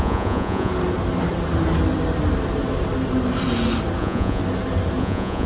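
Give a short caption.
Hong Kong MTR first-generation M-train (car A154) running and slowing to a stop, heard from inside the car: deep wheel-and-track rumble with the traction motors' whine falling in pitch as it brakes.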